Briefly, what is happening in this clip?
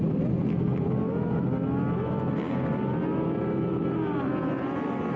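Yamaha R6 600cc inline-four race bike engines revving unevenly on the grid.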